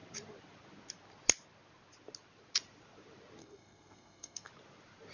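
Small sharp clicks of steel screwdriver bits being pulled off the magnetic shaft and set into the plastic bit holder: about half a dozen spaced irregularly, the loudest about a second in.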